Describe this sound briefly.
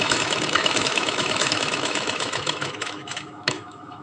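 Domestic sewing machine stitching through cotton fabric.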